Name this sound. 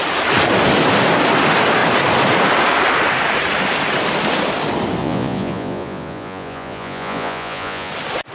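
ocean waves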